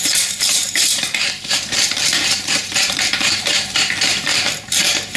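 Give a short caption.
Pepper mill being twisted over food.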